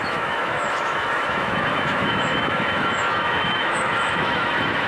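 Airbus A320's jet engines at takeoff thrust during the takeoff roll: a steady roar with a thin high whine in it, growing slowly louder as the airliner speeds up along the runway.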